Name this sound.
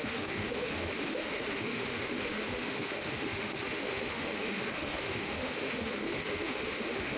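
stream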